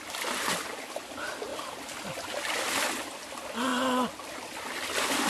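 Stream water scooped up with a plastic scoop and splashed out in three surges, about a half, two and a half and five seconds in, over the steady trickle of a small rocky stream. A short vocal exclamation comes about three and a half seconds in.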